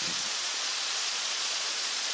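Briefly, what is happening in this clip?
Tall waterfall spilling down a cliff face into spray: a steady rushing hiss of falling water.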